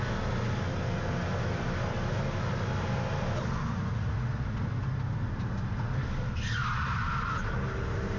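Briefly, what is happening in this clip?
A track car's engine running hard throughout, heard from inside the cabin.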